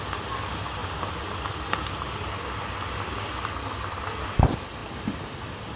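Cabbage bonda fritters deep-frying in hot oil in a kadai: a steady sizzle with scattered small crackles. A single dull thump sounds nearly four and a half seconds in.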